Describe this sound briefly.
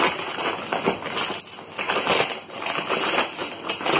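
Plastic courier mailer bag crinkling and rustling as it is cut with scissors and torn open, with small clicks and scrapes as a cardboard box inside is handled.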